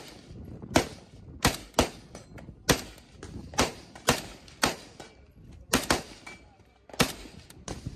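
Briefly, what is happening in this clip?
AK-pattern rifle fired semi-automatically.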